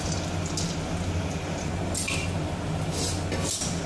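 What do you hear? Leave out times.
Cooked snails in their shells and a metal spoon clinking and scraping as the snails are spooned from a wok into an aluminium pressure cooker, many sharp clicks over a steady background hum.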